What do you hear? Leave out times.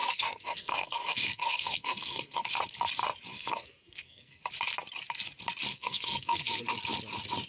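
Stone roller rubbed back and forth on a flat grinding stone, crushing wet dried red chillies to paste.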